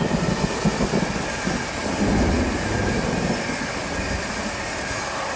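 Electric passenger train passing at speed: a steady rush and rumble of wheels on the rails, a little louder about two seconds in.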